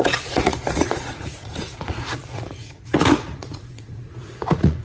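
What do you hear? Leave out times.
Apple Watch cardboard packaging being opened by hand: the paper pull tabs tearing and the card sleeve being pulled and folded, heard as scattered short ripping and snapping sounds over a steady low hum.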